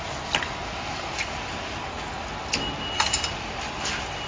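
Steady kitchen background noise with a few light, scattered clicks and taps, and a short thin high tone about three seconds in.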